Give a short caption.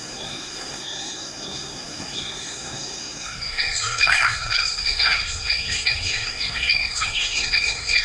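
Tropical forest ambience.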